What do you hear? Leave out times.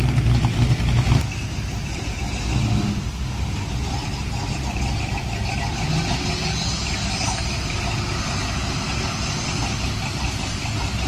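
Cars and trucks driving slowly past one after another, engines running at low speed with tyre noise.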